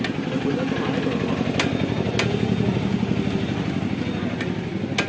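Hero Splendor BS6 motorcycle's single-cylinder engine idling steadily, its idle speed set too fast and being turned down. A few short sharp clicks sound over the idle.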